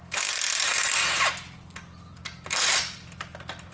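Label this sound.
impact driver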